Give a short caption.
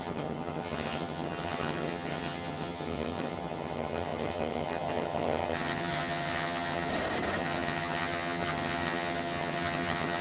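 Passenger train running, heard from a carriage window: wheels clattering over the rail joints.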